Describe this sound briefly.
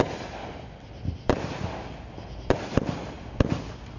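Pyro Demon "Money Grab" 16-shot 200-gram firework cake firing its shells one after another.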